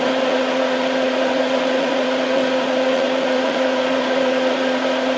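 Steady hum and air rush of a Hakko soldering smoke absorber's fan running on the bench, even and unchanging throughout.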